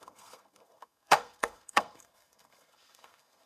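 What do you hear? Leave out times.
Metal window trim being pushed and fitted into place against steel siding by hand: scattered sharp knocks and clicks, some in quick pairs.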